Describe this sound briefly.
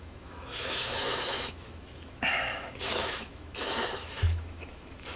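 Hot ramen noodles slurped from a bowl of budae-jjigae: four sucking slurps.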